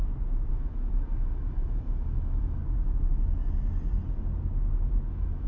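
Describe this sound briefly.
Car driving in city traffic: a steady low rumble of engine and road noise.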